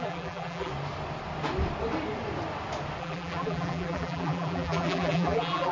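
Busy eatery ambience: background voices over a steady low hum, with a few short clinks and knocks, the loudest cluster about five seconds in.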